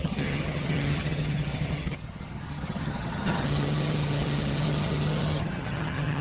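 Snowmobile engines running under way. The engine note holds steady in stretches and jumps to a different pitch abruptly a few times.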